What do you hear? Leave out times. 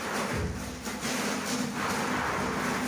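A heavy floor-covering sheet being dragged and rolled up on a bare concrete floor: a continuous scraping rustle.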